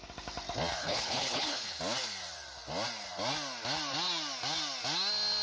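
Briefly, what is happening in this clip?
Husqvarna 585 two-stroke chainsaw, fitted with an aftermarket expansion-chamber pipe and a 28-inch bar, running at full throttle through a big round of frozen wood.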